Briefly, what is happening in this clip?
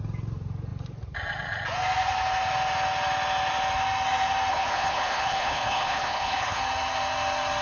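Radio-controlled toy dump truck's small electric motors running.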